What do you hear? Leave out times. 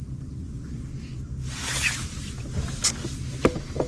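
Steady low rumble of wind and water noise around a fishing kayak.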